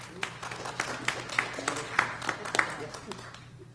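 A small congregation applauding: scattered hand claps that die away about three and a half seconds in.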